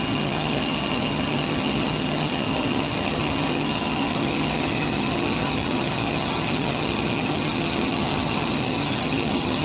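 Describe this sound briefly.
Cast stretch film machine running: a steady industrial machine noise with a constant high whine and a low hum, unchanging throughout.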